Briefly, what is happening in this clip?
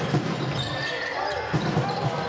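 Basketball game in a sports hall: the ball bouncing on the court floor, with a few sharp thumps, over a steady mix of players' and spectators' voices.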